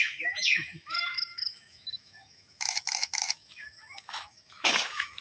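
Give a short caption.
Birds chirping and calling in short scattered bursts over a steady high-pitched whine.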